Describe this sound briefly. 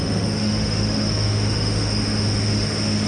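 Grand Central Class 180 Adelante diesel multiple unit's underfloor diesel engines giving a steady low drone as the train moves slowly past, with a steady high whine over it.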